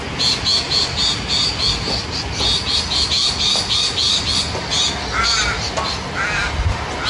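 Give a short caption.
Steady rain hiss with birds calling over it.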